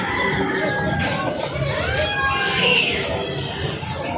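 Birds chirping in short rising calls, with faint people's voices underneath.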